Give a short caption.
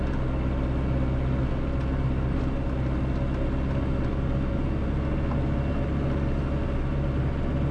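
Massey Ferguson 5445 tractor's 4.4-litre Perkins common-rail diesel running steadily.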